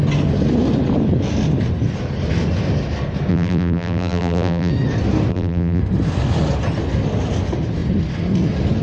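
A long freight train's cars rolling past: a steady rumble and clatter of steel wheels on rail, with occasional sharper knocks.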